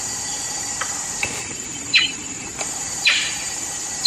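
Red leaf monkey giving short, sharp calls about once a second, each dropping in pitch, growing louder from about two seconds in. A steady high hiss of insects runs underneath.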